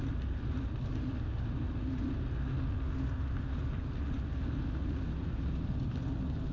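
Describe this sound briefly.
Steady low rumble of wind on the microphone and bicycle tyres rolling on asphalt during a ride.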